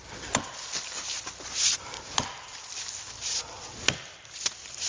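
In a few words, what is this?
axe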